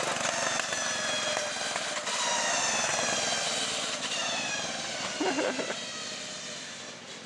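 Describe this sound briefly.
Small garden tractor engine running as the tractor drives past and away. Its pitch falls and it fades into the distance.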